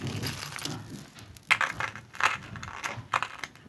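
A heap of costume jewelry being rummaged through by hand: a rustle of shifting chains and beads, then several sharp metallic clinks as pieces knock together.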